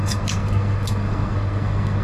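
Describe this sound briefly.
Eating tamarind-fried crab by hand: many small sharp clicks and cracks of crab shell being picked apart, with sucking and lip-smacking, over a steady low hum.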